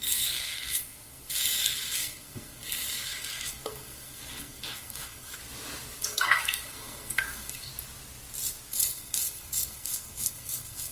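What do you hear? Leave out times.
Double-edge safety razor scraping through lathered stubble, a faint rasp with each short stroke. A few separate strokes come early, and a quick run of short strokes comes later.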